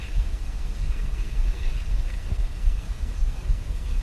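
Underwater ambience picked up by a camera submerged in a freshwater reservoir: a steady low rumble of water moving over the housing, with scattered faint crackles and ticks.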